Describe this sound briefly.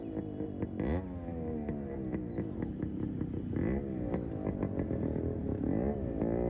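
Yamaha RX135's two-stroke single-cylinder engine, fitted with two silencers and run without mufflers, very loud as the motorcycle is ridden; its pitch climbs and drops over and over as it accelerates and slows.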